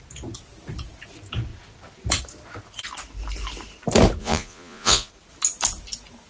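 A person chewing a crispy kinako mochi snack: irregular soft crunches and mouth clicks, the loudest about four seconds in.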